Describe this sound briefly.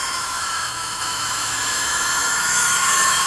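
WLtoys V912 RC helicopter's electric motor and rotor whining in flight, the pitch wavering up and down with the throttle.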